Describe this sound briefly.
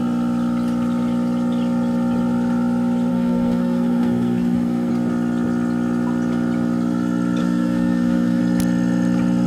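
Aquarium pump running with a steady electric hum and water trickling.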